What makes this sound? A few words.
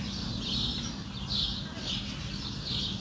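bird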